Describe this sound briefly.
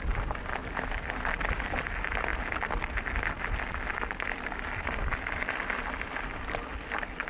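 Mountain bike tyres crunching and rattling over a rough gravel and stone trail.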